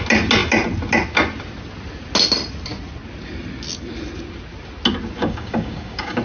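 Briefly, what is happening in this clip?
Ratchet wrench clicking in short runs as a 14 mm nut on the lower ball joint of a sway bar drop link is undone, the nut freed and coming off easily. Scattered metallic clicks and taps follow.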